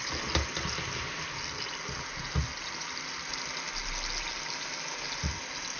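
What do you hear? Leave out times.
Potato chips deep-frying in a small saucepan of hot oil: a steady sizzle with occasional knocks of the wire mesh strainer against the pan.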